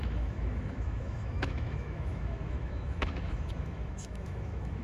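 Evzone guards' hobnailed tsarouchia clogs striking the stone pavement in a slow ceremonial march: three sharp clacks about a second and a half apart, then a few fainter clicks, over a steady low background rumble.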